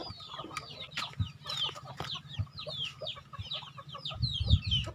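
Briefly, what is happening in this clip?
Free-ranging chickens clucking and chirping, many short falling chirps one after another.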